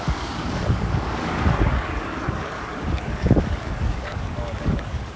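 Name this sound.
wind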